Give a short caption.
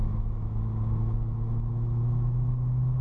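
Peugeot 205's 2.0-litre turbo engine pulling on the road, heard from inside the open-top cabin, with wind and road noise underneath.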